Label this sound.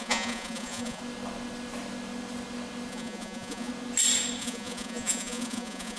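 metal parts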